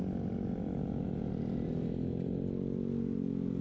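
Steady low drone of riding a LION Q1 electric scooter at about 50 to 60 km/h: wind and road noise at speed.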